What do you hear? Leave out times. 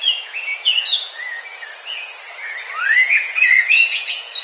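Songbirds chirping and trilling in dense, overlapping bursts, heaviest in three spells.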